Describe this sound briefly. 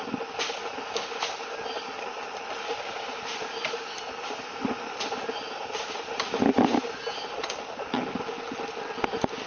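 Twigs, branches and dry leaves crackling and snapping as hikers push through dense undergrowth, many short sharp clicks over a steady drone.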